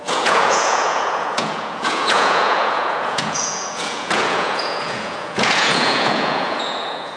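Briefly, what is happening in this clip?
Squash rally.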